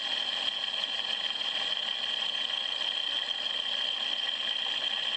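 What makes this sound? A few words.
lathe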